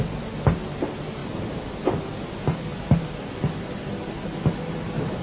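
Chalk striking and scratching a blackboard as symbols are written: about seven short, irregular taps, over a low steady hum.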